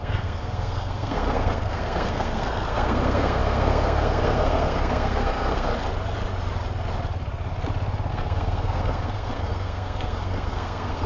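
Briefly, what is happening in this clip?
KTM 250 Adventure's single-cylinder engine running steadily as the motorcycle is ridden along a dirt trail.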